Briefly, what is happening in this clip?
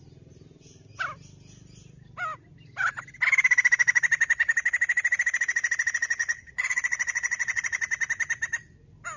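White-crested laughingthrush singing in a string of short, quick falling notes.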